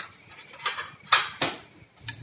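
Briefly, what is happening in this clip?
A spatula scraping and stirring flax seeds, dried red chillies and garlic dry-roasting in a ceramic-coated frying pan.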